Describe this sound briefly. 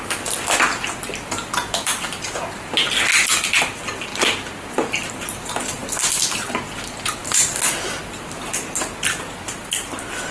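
Shells of boiled shrimp and crawfish crackling and snapping as they are peeled apart by hand, with wet, sauce-slick squishes.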